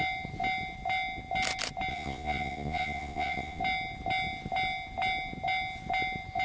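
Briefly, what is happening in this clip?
A railway level-crossing alarm ringing, one bright tone repeated in a quick, even beat, while a diesel railcar approaches with a low rumble underneath.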